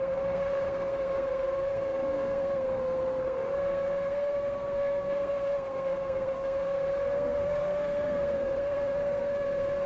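Electric motor and propeller of an FPV aircraft running at steady cruise, a loud even whine that holds nearly one pitch with slight dips.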